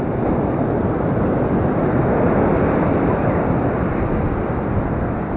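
Ocean surf washing up the beach: a steady rushing that swells about one and a half to two and a half seconds in, with wind on the microphone.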